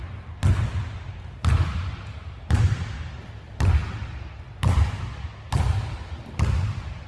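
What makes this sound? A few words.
basketball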